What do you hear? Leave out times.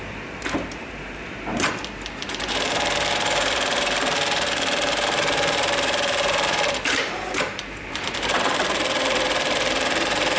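Hightex MLK500-2516 automatic pattern sewing machine stitching polyester webbing for a fall-arrest harness. A few sharp clicks come first.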